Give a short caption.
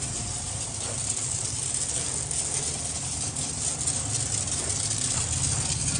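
Steady low hum of a running motor or engine, with an even hiss over it.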